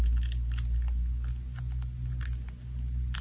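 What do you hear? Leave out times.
Sticker being peeled off its backing sheet and handled.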